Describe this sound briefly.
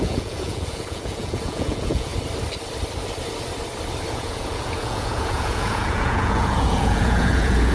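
Road vehicles passing on a highway over the steady running of an EMD SD40 diesel locomotive's engine.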